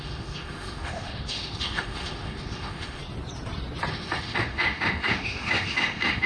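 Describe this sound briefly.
Bricklayer's steel trowel working mortar on a brick course.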